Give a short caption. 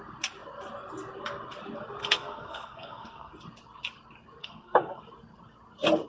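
Scattered sharp clicks and clinks of a hand wrench and metal battery hardware being handled, irregularly spaced.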